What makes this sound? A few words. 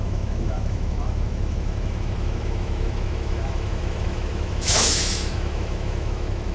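bus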